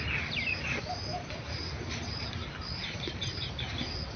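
Rural outdoor ambience: birds calling in short repeated chirps over a steady high-pitched drone of insects.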